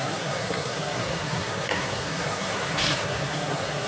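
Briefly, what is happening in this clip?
Wooden spatula stirring vermicelli upma in a nonstick frying pan.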